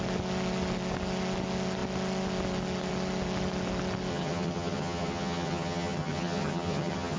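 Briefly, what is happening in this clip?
DJI Phantom 2 quadcopter's four electric motors and propellers heard from the GoPro on board: a steady, several-toned hum over the rush of air from the props.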